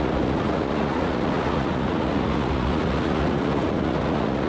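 Ocean surf breaking and washing up onto the sand at the shoreline: a steady rushing of waves.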